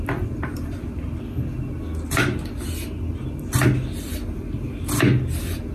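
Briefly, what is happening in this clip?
Knife slicing a tomato on a wooden cutting board.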